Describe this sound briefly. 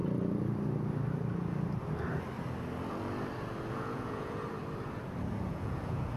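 Road traffic: engines of motor vehicles going by, the engine hum swelling and fading several times.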